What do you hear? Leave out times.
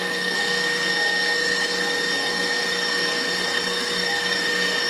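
Stand mixer running steadily, its whisk beating egg whites with sugar into meringue: a steady motor hum and whine with a faint regular pulse.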